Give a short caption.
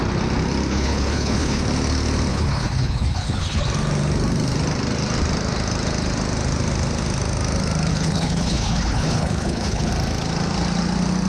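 Go-kart's small engine running hard as the kart laps, heard from onboard: the engine note rises and falls with the throttle, dropping briefly now and then, with road and wind rumble on the kart-mounted camera.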